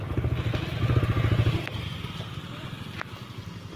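Small motorcycle engine running with a rapid, even low putter that fades about halfway through as the bike moves off; two faint clicks follow.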